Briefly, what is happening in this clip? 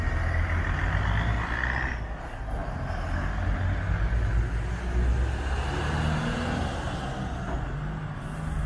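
Diesel engine of a bi-articulated bus running with a low, steady hum.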